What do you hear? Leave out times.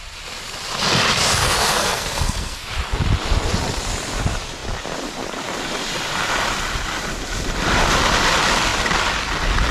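Skis sliding and scraping over groomed snow.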